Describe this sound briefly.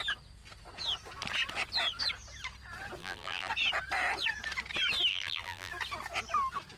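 A flock of chickens clucking and chirping, with scattered short clicks.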